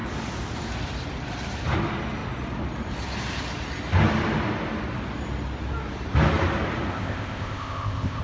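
City street traffic noise, with a dull thump about every two seconds. A faint steady high tone sounds near the end.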